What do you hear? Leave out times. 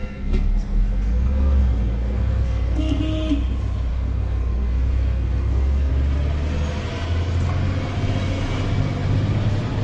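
Engine and road noise of a moving vehicle heard from inside its cabin: a steady low rumble that swells and eases as it drives.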